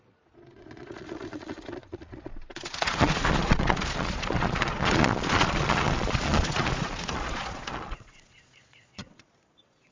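A tall wooden building collapsing: cracking timber builds for about two seconds, then a loud crash of splintering wood and rumble for about five seconds, dying away with a couple of small knocks.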